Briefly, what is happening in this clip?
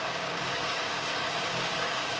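Colchester metal lathe running steadily under power while a turning tool cuts a 65 mm steel bar: a constant machine hum and whine with several steady tones.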